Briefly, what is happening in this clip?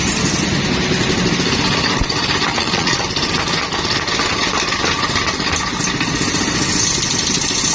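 Small petrol engine of a tamping rammer (jumping-jack soil compactor) running steadily on a test run after repair.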